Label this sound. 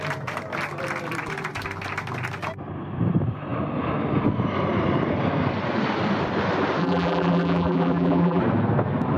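jet aircraft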